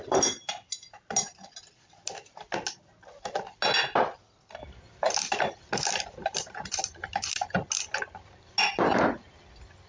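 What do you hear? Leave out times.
Socket ratchet wrench clicking in runs as it works the bolts on a pipe vise's toothed jaw, with clinks of metal parts and tools being handled.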